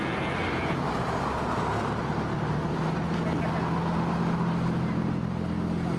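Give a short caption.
Road traffic running past.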